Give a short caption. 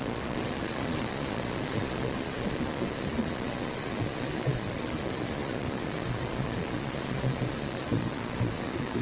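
Muddy floodwater rushing through a concrete channel and churning where it pours out from under a bridge.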